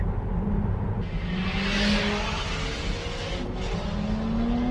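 Tesla Model 3 heard from inside the cabin as it accelerates. Road and tyre noise swell and fade, and a low drone rises steadily in pitch near the end.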